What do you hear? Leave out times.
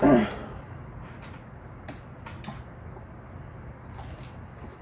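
Light clicks and taps of wooden chopsticks picking at fried chicken in a paper-lined takeout box.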